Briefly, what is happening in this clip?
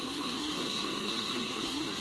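Cafemasy hot-air coffee roaster running steadily, its fan blowing the beans around the glass roasting chamber.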